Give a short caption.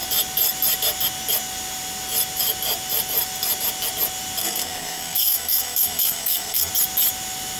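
Belt grinder running.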